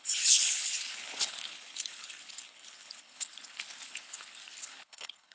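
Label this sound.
sizzling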